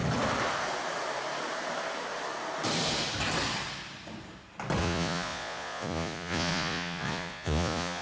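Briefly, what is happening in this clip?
Skateboard wheels rolling on a smooth concrete floor, broken by repeated sharp pops and landings of the board.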